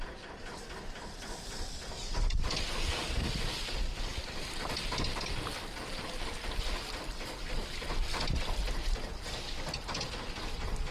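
Gill net being hauled by hand aboard a small fishing boat: water splashing and dripping with wind on the microphone, and a handful of sharp knocks, the loudest about two seconds in.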